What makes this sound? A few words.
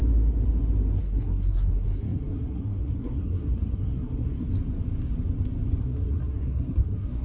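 car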